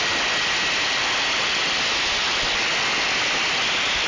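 Helicopter turbine and rotor noise as a steady, loud, even hiss.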